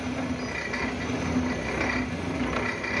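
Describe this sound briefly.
Milling machine's toothed disc cutter cutting a jaw slot into a metal clutch blank.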